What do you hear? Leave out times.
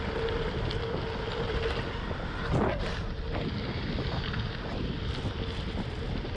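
Wind buffeting the microphone of a GoPro mounted on a gravel bike riding fast down a gravel road, with the tyres rumbling over the gravel and scattered small knocks and rattles from stones and the bike.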